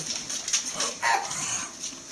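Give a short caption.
A pug vocalising excitedly in a rapid run of short barks and yaps.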